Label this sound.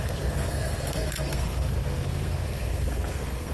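vehicle engine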